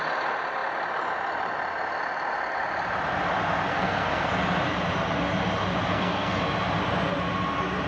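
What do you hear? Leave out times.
Radio-controlled Mercedes-Benz Arocs tipper truck driving through loose soil, a steady mechanical noise with hiss.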